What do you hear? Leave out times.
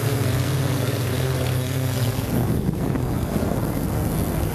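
Yuneec Typhoon G quadcopter's motors and propellers running in flight, heard up close from the camera on the drone itself: a steady buzzing hum whose pitch shifts as it manoeuvres.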